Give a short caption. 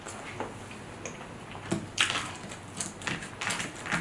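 Close-miked chewing of a mouthful of food.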